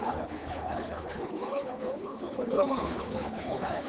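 Indistinct voices of people talking and chattering, with no other sound standing out.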